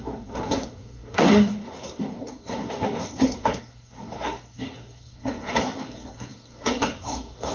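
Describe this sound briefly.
Handling sounds from hands working in a car's open trunk: irregular clicks, rustles and knocks.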